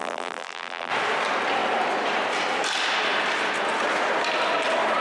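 Ice hockey game sounds in an arena: a few sharp cracks of sticks and puck over a steady din of crowd and rink noise, with a held tone near the end.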